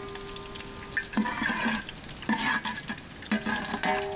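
A metal ladle stirring and scraping through hot oil frying in a large metal cooking pot, about one stroke a second. Knocks of the ladle on the pot leave a ringing metallic tone, loudest near the end.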